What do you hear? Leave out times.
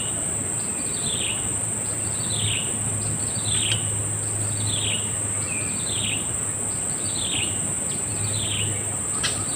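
Steady high-pitched insect drone.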